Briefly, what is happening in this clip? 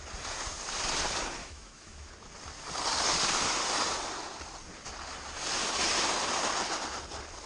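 Skis carving turns down a groomed ski slope.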